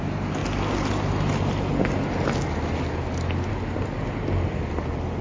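Pushchair wheels rolling over rough tarmac: a steady low rumble with scattered light clicks and rattles.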